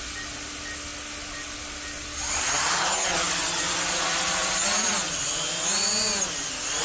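Small folding camera quadcopter drone spinning up its motors about two and a half seconds in and lifting off, then a propeller whine that rises and falls in pitch several times as it climbs and steadies in the air.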